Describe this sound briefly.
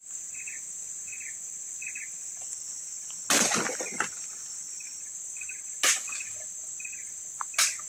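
A series of sharp chops of a blade into bamboo stems.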